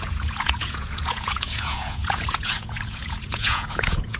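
Hands scooping and pressing wet mud and shallow seawater while digging open a mantis shrimp burrow: a run of irregular wet squelches and small splashes.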